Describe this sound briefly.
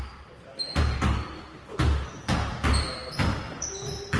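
Basketballs bouncing on a hardwood gym floor: about fifteen irregular thumps that echo through the hall. Short high sneaker squeaks come in between them.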